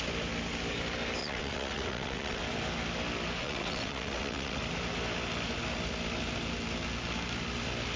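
The twin six-cylinder Continental IO-520 engines of a Cessna 310R running steadily with propellers turning, a constant even drone heard from inside the cabin.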